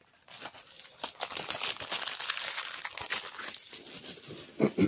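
Plastic shrink-wrap crinkling and crackling as it is handled and torn off a DVD case, with a couple of louder dull knocks near the end.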